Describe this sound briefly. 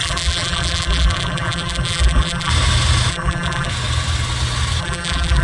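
Sound system of an HO scale Rapido 44-ton switcher model playing a running diesel locomotive through the model's small speaker: a steady low engine rumble with hiss.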